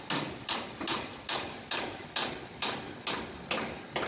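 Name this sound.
footsteps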